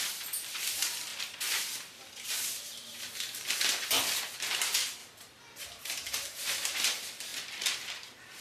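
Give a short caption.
Rustling and brushing of things being handled and moved about, in uneven bursts with short pauses.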